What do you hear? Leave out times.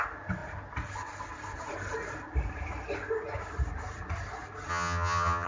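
Cloth rubbing and wiping over the plastic inner walls of a refrigerator in irregular strokes, with a few sharp clicks or knocks.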